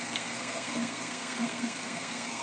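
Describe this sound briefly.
Commercial food processor running, its blade grinding dry, crumbly sacha-sauce ingredients toward a sandy texture.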